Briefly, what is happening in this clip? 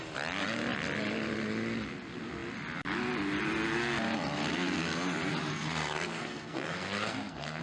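250cc motocross bike engines revving hard, their pitch climbing and dropping again and again as the riders accelerate, shift and back off.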